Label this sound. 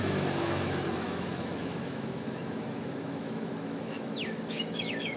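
vehicle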